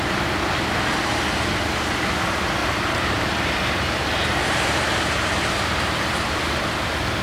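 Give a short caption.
A steady, unchanging low engine drone with a faint hiss over it.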